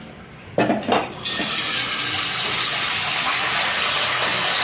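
Two short knocks, then water running steadily from a tap to fill a wok with water for boiling, cutting off sharply near the end.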